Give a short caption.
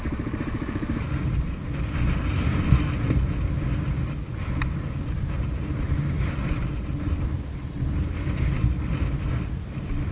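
Suzuki DR200's single-cylinder four-stroke engine running as the dirt bike is ridden over a rough dirt track.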